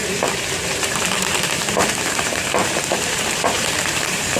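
Long beans, fish cake and shallots sizzling in oil in a nonstick wok as they are stir-fried, with irregular sharp clicks and scrapes of a metal spatula against the pan.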